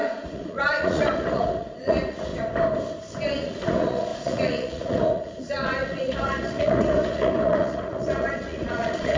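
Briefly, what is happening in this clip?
A group of line dancers' feet stepping and shuffling on a wooden hall floor, with a steady tone and a voice going on over the steps throughout.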